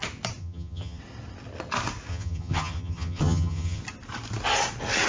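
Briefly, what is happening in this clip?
Trading card boxes and packs being opened by hand: packaging tearing and crinkling, with scattered clicks and knocks of handling.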